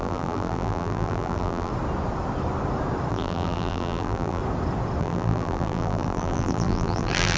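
Steady low outdoor background rumble, with a short high bird call about halfway through. A quick run of high chirps comes near the end, followed by a brief hiss.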